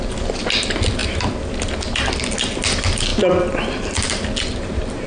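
Eating sounds from a seafood boil: a run of irregular sharp clicks and cracks, like crab shell being broken and chewed, with a short hum about three seconds in.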